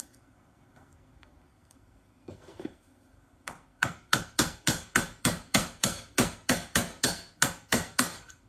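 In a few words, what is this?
hammer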